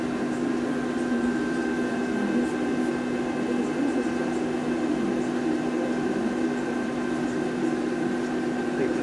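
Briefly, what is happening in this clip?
Steady mechanical hum of a running motor, holding one low tone and a few higher tones at an unchanging level.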